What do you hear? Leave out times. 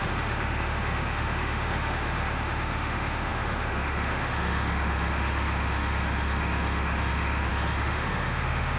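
Diesel engine of a New Holland LB75B backhoe loader running steadily while it lifts a ditch bucket on a chain, its low drone swelling louder at a few points.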